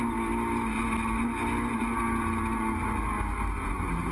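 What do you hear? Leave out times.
In-car sound of a Renault Clio 2 RS Group A rally car's four-cylinder engine under hard driving, revving up and dropping back again and again as the car brakes for corners and accelerates out. The engine is loud over a steady rush of road and drivetrain noise.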